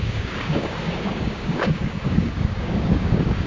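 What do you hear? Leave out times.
Small surf breaking and washing up a sandy beach in rolling surges, with wind buffeting the microphone.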